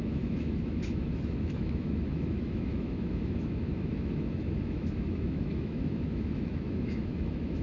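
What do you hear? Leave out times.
Steady low drone of an Airbus A320's engines and airflow heard from inside the passenger cabin, with a few faint clicks.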